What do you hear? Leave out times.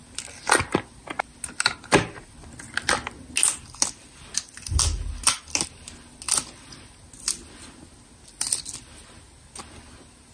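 Cured resin pieces being demolded from flexible silicone molds: irregular small clicks, snaps and peeling sounds as the silicone is bent and pulled away, with a few dull thumps from pieces and molds being handled on the table.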